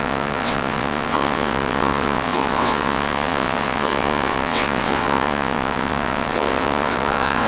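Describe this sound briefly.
Tennis rally on a hard court.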